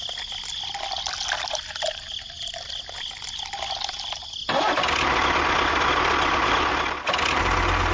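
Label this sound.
engine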